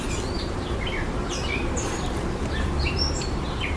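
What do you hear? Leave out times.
Wild birds chirping and calling: many short, quick calls overlapping.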